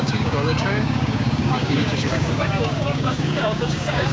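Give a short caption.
Off-road motorcycle engine idling steadily, with voices talking over it.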